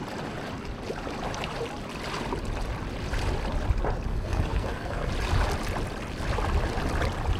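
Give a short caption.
Water splashing and sloshing in uneven bursts as a person wades through shallow water and pushes an outrigger canoe along.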